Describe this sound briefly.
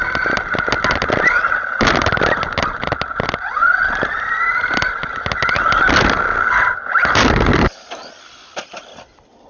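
Arrma Outcast 4S BLX brushless stunt truck heard up close from an onboard camera: a steady high motor whine that rises several times with throttle, over rapid knocks and clatter of the truck bouncing and landing on the dirt.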